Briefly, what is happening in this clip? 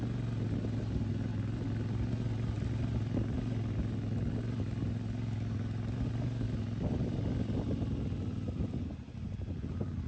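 CFMOTO 450MT parallel-twin engine running under load as the motorcycle is ridden off-road carrying two people.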